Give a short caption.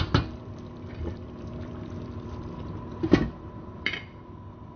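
Chicken legs simmering and sizzling in a bubbling ketchup sauce in a non-stick wok, with scattered clicks and scrapes of a wooden spatula against the pan, over a steady hum.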